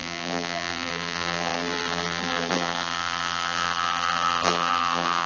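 Espresso machine steam wand hissing steadily as it steams milk, with a steady high whistle-like tone coming in over the hiss about halfway through. A few sharp clinks of crockery sound over it.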